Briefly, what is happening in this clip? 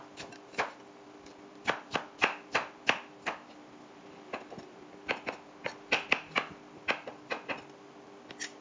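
Kitchen knife dicing jackfruit on a wooden cutting board: a quick, irregular run of sharp knocks of the blade striking the board, over a steady low hum.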